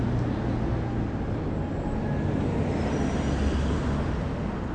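Steady low rumble of road traffic on a city street, with a car engine running nearby.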